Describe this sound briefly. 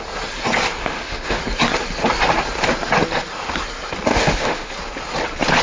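Mountain bike rattling down a steep, rocky trail: irregular sharp knocks and clatter as the wheels and frame hit rocks and roots, over a steady rushing noise.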